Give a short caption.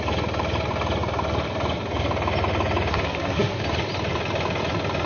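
Sonalika tractor's diesel engine running under load as it pulls a loaded tipping trailer over loose earth.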